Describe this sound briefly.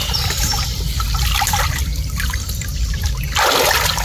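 Water trickling and sloshing, with scattered light clicks and knocks and a few louder splashy bursts.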